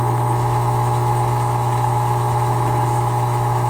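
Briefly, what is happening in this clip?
A small motor humming steadily, with a few faint steady higher tones over it.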